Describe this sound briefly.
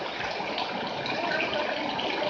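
Swimming pool ambience: steady running and splashing water with faint, distant voices of people in the pool.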